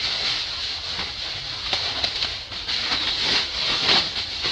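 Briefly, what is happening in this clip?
Outdoor ambience: a steady high-pitched hiss with scattered soft rustles and light clicks, as of dry leaves shifting under the monkeys.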